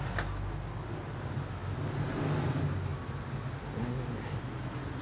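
Low rumble of a motor vehicle on a nearby road, swelling to a peak about halfway through and then easing off, like a car passing by.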